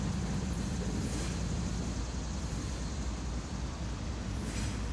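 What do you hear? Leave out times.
Canadian National diesel locomotive running light along the track, its engine rumbling steadily with a low hum.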